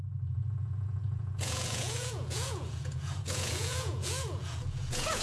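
Construction noise: a steady low machine hum starts just after the beginning, and about one and a half seconds in harsh, irregular power-tool grinding joins it, with a whining pitch that rises and falls over and over.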